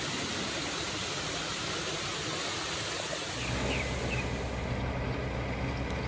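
Steady rush of a stream spilling over a small weir. About three and a half seconds in this gives way to a steady low hum, with a couple of faint high chirps.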